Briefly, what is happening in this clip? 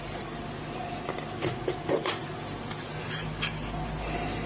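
Plastic housing of a round water-leak sensor being twisted apart by hand.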